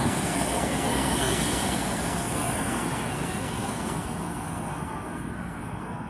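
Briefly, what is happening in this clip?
Boeing 737-800 jet engines heard at a distance, a steady rumble with a hiss that gradually fades out.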